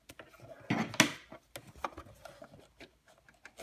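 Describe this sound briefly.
Light clicks and rustles of fabric and elastic band being handled and repositioned at a sewing machine.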